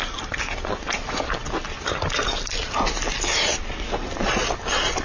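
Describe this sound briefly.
Close-up eating sounds of a person biting and chewing meat off a rack of saucy braised ribs: many short, irregular wet smacks and clicks of lips and mouth.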